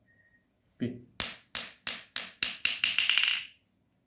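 Small red ball dropped onto a hard marble tabletop, bouncing about eight times with the bounces coming faster and faster until they blur into a short rattle as it settles.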